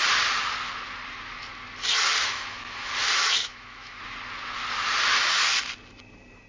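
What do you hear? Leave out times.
Many small metal beads rattling and rolling across a hard tabletop, a dense high rattle that comes in waves.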